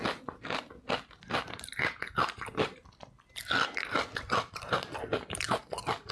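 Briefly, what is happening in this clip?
Close-miked crunching and chewing of ice coated in green powder, with repeated crisp bites and crackling chews and a couple of short pauses between mouthfuls.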